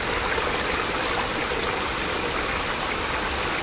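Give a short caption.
A small mountain stream running steadily, a continuous even rush of flowing water.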